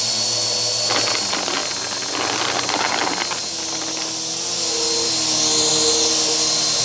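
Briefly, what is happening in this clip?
Bissell upright vacuum running on shag carpet, picked up close by a microphone on the vacuum: a steady motor hum and whine, with repeated stretches of rattling as eraser and rubber pieces are sucked up through the brushroll, and the motor's pitch bending as the vacuum is pushed and pulled.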